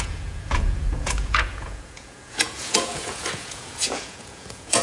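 Sharp metallic clicks and snaps from a Cold Steel American Lawman folding knife being handled, its blade and Tri-Ad lock clicking. The last one and a half, about four and a half seconds in, are the loudest and ring briefly. A low rumble underneath fades out about one and a half seconds in.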